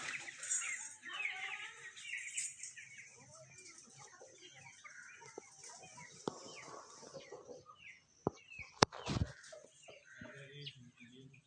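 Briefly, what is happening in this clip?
A flock of Indian ringneck parakeets chattering.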